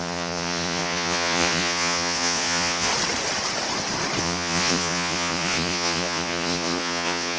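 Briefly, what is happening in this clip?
Shallow surf washing in.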